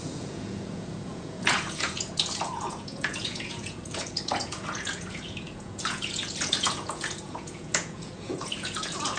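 Water splashing and trickling in a small plastic baby bathtub as a newborn is washed by hand: faint, short, irregular splashes, starting about one and a half seconds in.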